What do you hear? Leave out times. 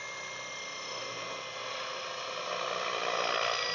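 Align T-Rex 600 radio-controlled helicopter flying, with a steady high whine from its drive and the noise of its rotor blades.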